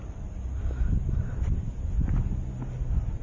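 Footsteps and scuffs on a dry dirt trail, with several heavier steps between about a half and two and a half seconds in, over a constant low rumble.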